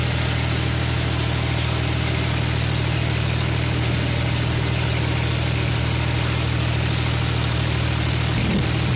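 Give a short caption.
John Deere farm tractor's diesel engine running steadily at an even speed, heard close up from the driver's seat.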